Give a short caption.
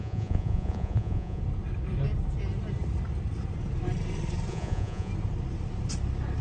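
Engine and road noise inside a moving car's cabin, a steady low rumble as the car drives along a rough rural road.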